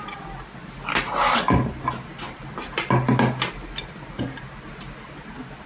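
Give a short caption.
Cables and plastic connectors of a vehicle camera system's wiring harness being handled and plugged together on a table: scattered light clicks and rustling.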